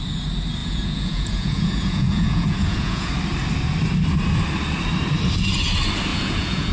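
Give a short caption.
City trams running on street track: a steady low rumble of wheels on rails.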